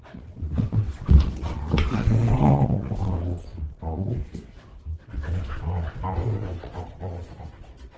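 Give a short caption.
Several dogs play-fighting: growls and yips mixed with scuffling, coming in uneven bouts with short lulls.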